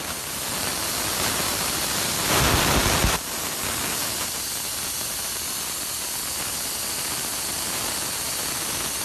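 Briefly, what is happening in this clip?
Steady hiss of propane vapour escaping from the open vent on a 40 lb cylinder being filled from a 500 gallon tank, with a few short, louder surges. Gas, not liquid, is still coming out, so the cylinder is not yet full, and the filler thinks a lot of air is still trapped in it.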